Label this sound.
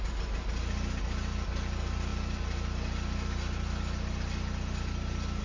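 tractor engine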